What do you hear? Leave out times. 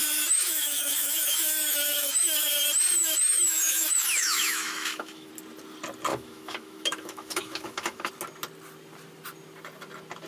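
Milwaukee cordless angle grinder with an abrasive disc grinding a steel lawnmower blade held in a vise.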